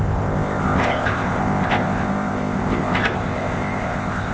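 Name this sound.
excavator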